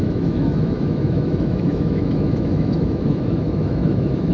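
Steady cabin noise of a jet airliner on its descent to land, heard from a window seat: engine and airflow drone, strongest in the low range, with faint steady whines above it.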